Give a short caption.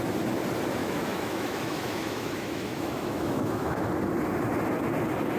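Ocean surf breaking and washing up a sandy beach.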